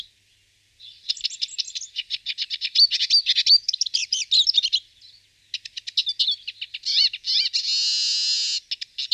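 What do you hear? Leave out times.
Eurasian siskin singing.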